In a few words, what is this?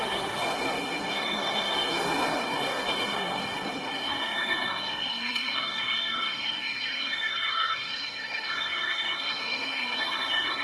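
police siren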